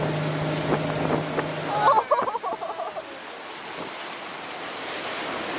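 Motorboat engine running at a steady pitch, cutting off about one and a half seconds in, just as a person gives a short shout. Wind on the microphone and water noise follow.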